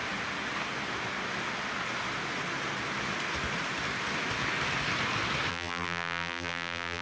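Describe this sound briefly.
Lionel O gauge toy trains running on three-rail track.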